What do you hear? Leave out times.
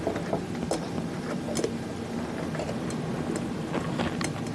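Sphagnum moss rustling and crackling as fingers press it into a glass bowl around an orchid's roots. Scattered light irregular clicks and crackles.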